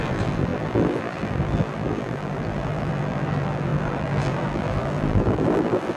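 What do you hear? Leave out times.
Jet engines of a taxiing airliner running at idle: a steady low hum over a broad rushing noise.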